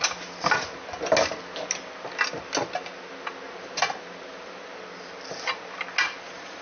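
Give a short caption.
Metal tools and parts clinking and clanking as they are handled and set down.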